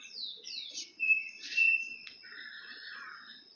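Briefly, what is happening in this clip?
Several wild birds calling together, with quick chirps and short whistles that slide downward, over a steady thin high tone.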